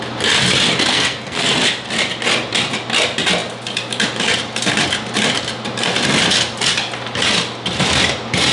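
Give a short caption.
Knife blade scraping and cutting into old plaster wall in rapid repeated strokes, with stretches of more continuous scratching. The crack is being chased, opened out into a V-groove down toward the wood lath. A faint steady low hum runs underneath.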